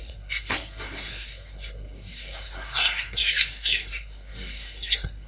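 Small caged finches calling with short, nasal chirps: a few near the start and a quick run of calls from about halfway on, with a few light knocks in the cage.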